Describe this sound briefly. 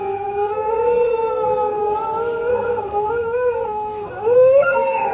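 A few groups of short, rapidly pulsed calls.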